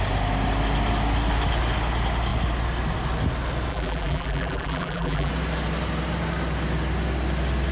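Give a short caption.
Heavy diesel truck engine idling with a steady low hum.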